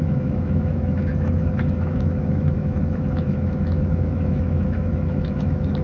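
A cat eating from a bowl: soft, scattered chewing and licking clicks over a steady low hum.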